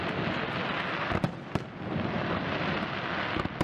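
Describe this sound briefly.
Aerial firework shells bursting in a steady series.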